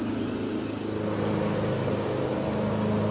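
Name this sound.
engine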